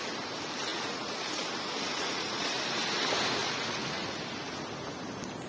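Sea waves washing over a shallow sandy beach, a steady rush of foaming water that swells about three seconds in and then eases.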